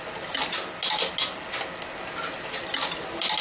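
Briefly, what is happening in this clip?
Homemade telecine stepping Panascope 8 film through frame by frame.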